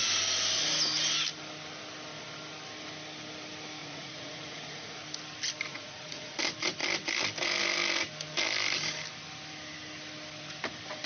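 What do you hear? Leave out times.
Cordless drill boring a hole into a wooden fence post, its motor whine climbing in pitch.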